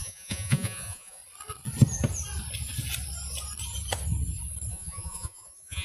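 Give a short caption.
Scooter centrifugal clutch shoe assembly handled and fitted into its metal clutch drum: scattered light clicks and knocks of metal parts.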